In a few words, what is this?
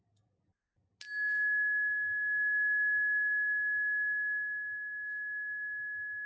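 bell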